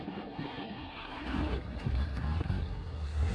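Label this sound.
truck engine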